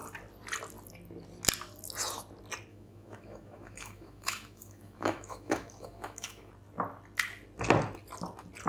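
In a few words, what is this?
chewing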